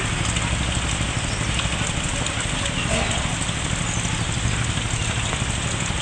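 Rain falling steadily, an even hiss with faint scattered ticks of drops, over a steady low rumble.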